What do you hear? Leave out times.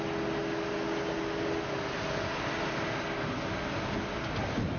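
Tractor engines running close by.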